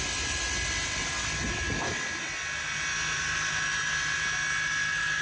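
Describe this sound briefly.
A 1953 steam locomotive standing with steam up, hissing steadily, with a high whine running through the hiss.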